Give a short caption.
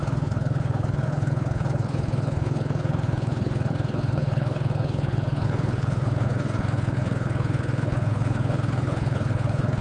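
The small engine of a wooden river boat running steadily as the boat travels under way. It gives a constant low hum with a buzzing, mower-like tone, its pitch shifting slightly a few times.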